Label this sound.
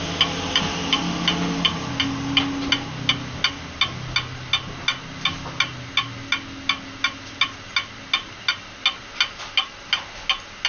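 wall clock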